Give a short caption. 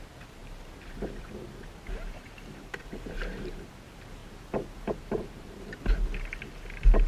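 A Pelican Quest 100 kayak being paddled: water splashing and dripping from the paddle strokes.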